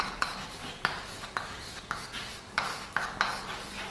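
Chalk writing on a chalkboard: a faint, irregular run of short taps and scratches as the letters are formed.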